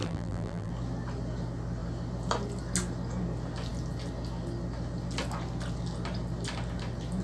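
Close-up wet chewing of creamy spaghetti, with a few sharp clicks of a metal fork against the pan as noodles are twirled up, over a steady low hum.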